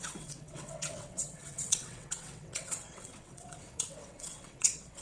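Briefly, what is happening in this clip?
Close-up eating sounds of a person chewing rice and fish with her mouth open: irregular wet mouth clicks and lip smacks, a few of them louder.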